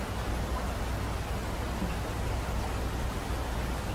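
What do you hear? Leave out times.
Steady rain, an even hiss.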